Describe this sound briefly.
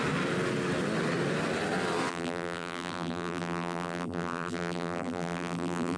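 A pack of pit bikes racing on a dirt track: several small motorcycle engines run at high revs together, their overlapping pitches rising and falling as riders open and close the throttle.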